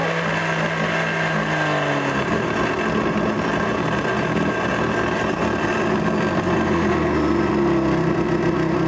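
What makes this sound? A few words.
blender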